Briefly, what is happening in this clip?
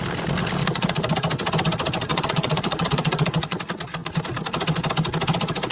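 Antique treadle sewing machine running steadily.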